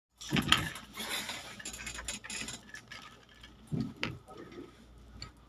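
Dead silence for under a second, then gold bangles giving small irregular metallic clinks and ticks as a handful is picked up and handled, with a couple of soft handling bumps.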